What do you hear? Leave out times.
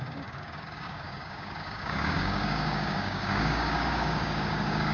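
Massey Ferguson 385 tractor's four-cylinder diesel engine running under load as it pulls a trolley heaped with soil through soft mud.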